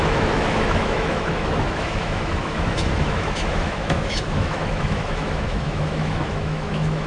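Steady outdoor wind-and-water hiss with the low, even drone of a motorboat engine, stronger near the end, and a few light clicks about three to four and a half seconds in.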